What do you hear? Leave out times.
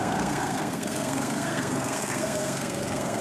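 Go-kart's small engine running, its pitch rising and falling over and over as the kart speeds up and slows through a cone slalom.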